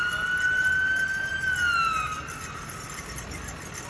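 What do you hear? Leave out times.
A siren gives one short wail.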